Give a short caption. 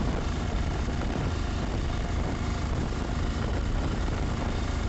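Vehicle engine running steadily while driving, heard loud from inside the cab, with a strong low hum.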